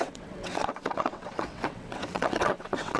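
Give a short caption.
Hands handling and turning a small cardboard box, with irregular rubbing, scraping and tapping of the card.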